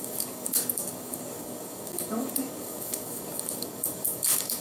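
A small plastic bag of trading cards being cut open with a knife: scattered sharp clicks and crinkles of plastic, one click a little under half a second in and a quick cluster near the end.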